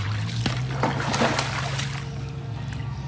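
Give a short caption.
Splashing and sloshing in shallow muddy water.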